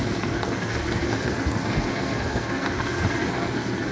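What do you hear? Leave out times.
A vehicle engine idling with a steady low hum.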